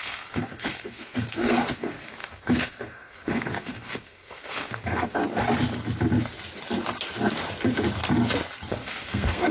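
A man grunting and breathing hard in short irregular bursts as he climbs a steep slope under the weight of a large fish, his boots crunching on dry leaves. A steady high insect drone runs underneath.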